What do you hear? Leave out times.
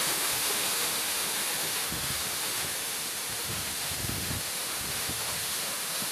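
Waterfall pouring into a pool: a steady, loud rush of falling water.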